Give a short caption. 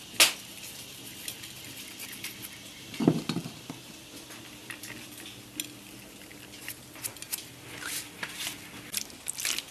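A wooden spoon stirring and scraping soft cauliflower in a cheese sauce around a metal skillet, with wet stirring sounds and scattered clinks and knocks of cookware. It comes in separate bouts with quiet gaps between them.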